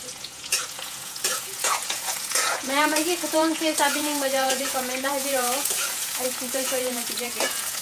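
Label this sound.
frying food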